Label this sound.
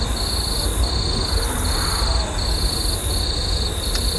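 insect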